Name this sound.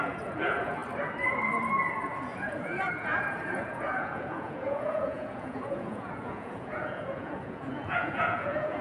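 dog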